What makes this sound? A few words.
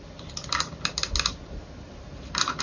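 mouse batteries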